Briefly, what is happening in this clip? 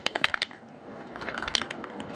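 Aerosol spray can laying a clear finish onto a carved stone pipe in short hisses.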